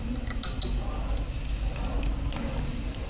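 Light, irregular metallic clicks and ticks of a hand screwdriver turning the screws that hold the bottom burr in a Turin DF83 coffee grinder's burr carrier, with a quick cluster of sharper clicks about half a second in.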